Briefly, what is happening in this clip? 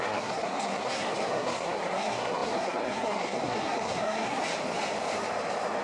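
Freight train of open wagons rolling past.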